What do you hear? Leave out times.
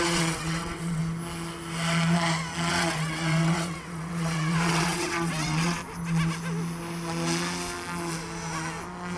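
OMPHobby M2 EVO micro electric RC helicopter in flight: a steady rotor buzz with a motor whine that rises and falls in pitch as it manoeuvres.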